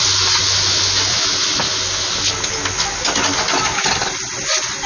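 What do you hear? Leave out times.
Hot oil sizzling steadily as potato-and-gram-flour bhujiya strands deep-fry, with a spatula stirring and scraping in the granite-coated pan.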